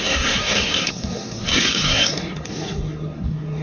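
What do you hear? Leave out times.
Spinning reel being cranked to retrieve line, its gears whirring in several short spells that stop and start.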